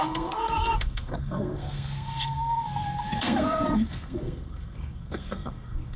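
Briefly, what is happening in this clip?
Domestic hens clucking and calling in short bursts.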